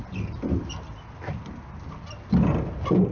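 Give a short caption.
Ratchet strap being worked loose.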